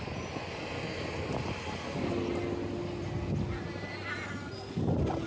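Street traffic noise: vehicle engines and road rumble with a general hiss. A steady held tone comes in about two and a half seconds in, and a short louder burst follows near the end.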